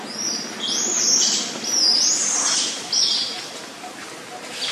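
A bird singing: a run of about five high, whistled phrases in the first three and a half seconds, then fainter background.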